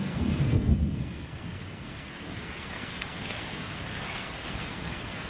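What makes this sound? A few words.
thunderstorm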